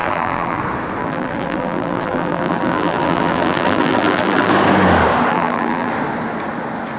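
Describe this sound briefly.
Steady road traffic, with two cars passing close by one after the other, each swelling to a peak and quickly fading.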